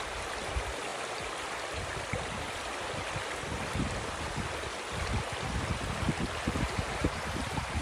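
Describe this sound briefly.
Creek water rushing and babbling over rocks in a steady wash.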